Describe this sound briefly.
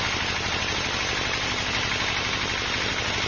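Homemade band sawmill running, its vertical blade sawing steadily through a large wadang log.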